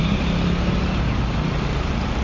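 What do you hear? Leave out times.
Road traffic: engines of passing motorcycles and vehicles over a steady low engine rumble.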